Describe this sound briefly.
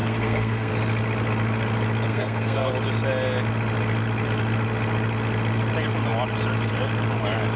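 A research boat's engine running steadily, a loud, deep, even hum that holds the same pitch and level throughout.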